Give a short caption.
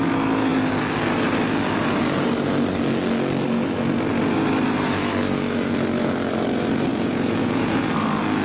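Several racing go-kart engines running hard together, their pitch rising and falling in waves as the pack circles a dirt oval.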